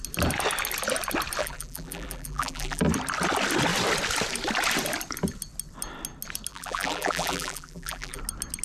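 Water splashing and sloshing in irregular bursts, with a sharper splash about three seconds in.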